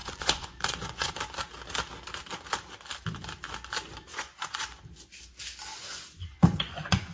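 Salt being added to vegetables laid on aluminium foil: a dense run of small dry clicks and ticks, with a few louder clicks near the end.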